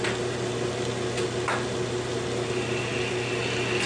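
Room tone: a steady low hum, with three faint short clicks, the first near the start, one about one and a half seconds in, and one near the end.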